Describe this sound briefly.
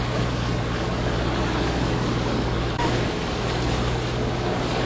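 Steady low hum of an idling boat motor under an even wash of wind and water noise.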